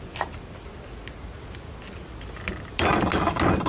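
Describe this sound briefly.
Kitchen knife chopping aromatics such as garlic, shallots and lemongrass on a thick wooden chopping board: irregular single knocks of the blade on the wood.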